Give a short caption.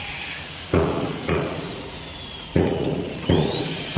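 Hammer blows on the timber of a wooden boat hull under construction, in two runs of several sharp strikes.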